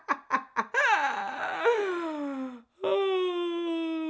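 A woman laughing hard: a quick run of short 'ha' bursts, about five a second, then a long breathy laugh that slides down in pitch. About three seconds in she lets out a long, drawn-out held vocal sound that sinks slightly in pitch.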